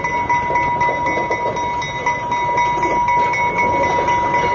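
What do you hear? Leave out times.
1948 GE 25-ton diesel switcher locomotive running and moving along the track, with a steady high whine over the engine rumble.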